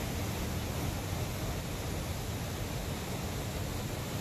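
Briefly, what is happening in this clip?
Steady rush of white water cascading over boulders in a rocky mountain stream.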